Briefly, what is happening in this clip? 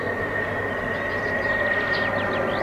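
Miniature gas turbine of a radio-controlled model jet in flight, a steady high whine over a rushing jet noise.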